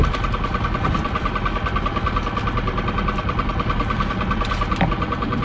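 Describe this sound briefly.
A small fishing boat's engine idling with a steady, fast throb, and a few sharp knocks and clunks as a lobster pot is handled against the boat's side.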